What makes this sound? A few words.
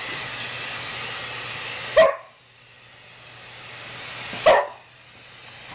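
vacuum cleaner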